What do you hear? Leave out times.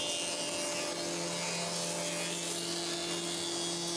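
Planer-thicknesser running with a steady hum, with wooden strips being fed through it several at a time.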